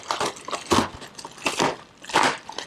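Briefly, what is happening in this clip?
Plastic bubble wrap crinkling and rustling as it is pulled and torn open by hand, with several sharper crackles at irregular moments.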